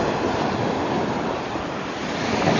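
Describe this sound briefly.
Small waves breaking and washing up a pebble beach.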